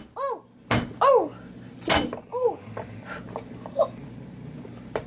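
Cleaver chopping through a lobster claw on a wooden cutting board: four sharp chops, the first the loudest, with a child's short high voice sounds between them.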